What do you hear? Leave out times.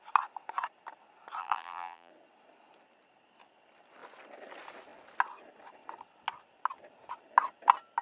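Wooden spoon scraping and knocking fried carrot and onion out of a small metal pan into an aluminium mess-tin pot of soup: a long irregular run of sharp clicks and taps, a few leaving a brief metallic ring.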